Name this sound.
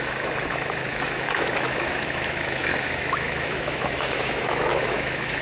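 bird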